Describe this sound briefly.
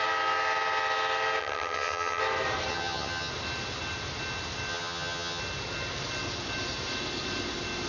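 Diesel freight locomotives rumbling as they approach, the rumble slowly building.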